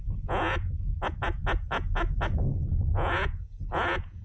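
Hand-held mallard duck call blown in a quacking sequence: two drawn-out quacks, a quick run of about eight short quacks, then two more drawn-out quacks.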